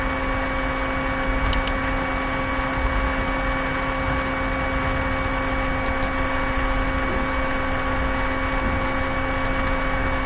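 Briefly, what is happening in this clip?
A steady electrical hum with a few thin overtones over a faint hiss.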